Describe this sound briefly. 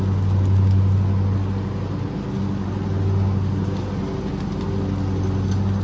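A small gasoline engine of outdoor yard equipment running steadily.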